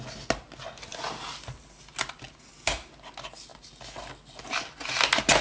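Paper seal strip being torn off a cardboard trading-card booster box: a few sharp snaps and crackles of card and paper, with a busier burst of tearing and rustling near the end.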